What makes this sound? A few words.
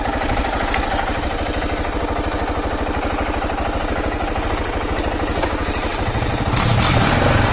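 motorcycle engine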